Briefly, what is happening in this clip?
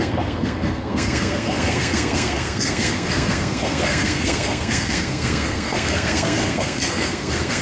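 JR Freight EH200 twin-unit electric locomotive passing close by.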